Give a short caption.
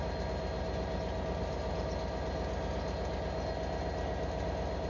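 British Rail Class 158 diesel multiple unit's underfloor diesel engines running: a steady drone with a constant whine.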